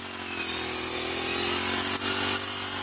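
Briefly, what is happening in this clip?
Backpack brush cutter with a wheat-reaper blade, its small petrol engine running at high speed while it cuts standing wheat. The engine note dips and rises slightly a few times.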